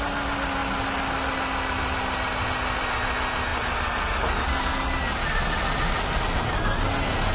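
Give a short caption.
Corded electric drill boring holes through the rubber sidewall of a tyre, its motor running under load with its pitch sagging slightly through each run.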